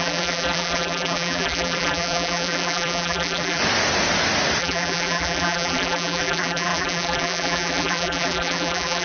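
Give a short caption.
Stream water rushing over rocks and tumbling down small cascades: a steady, even rush with no letup.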